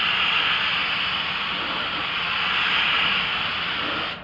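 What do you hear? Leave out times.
DeVilbiss GTi Pro gravity-feed spray gun hissing steadily as compressed air atomises paint onto a car body.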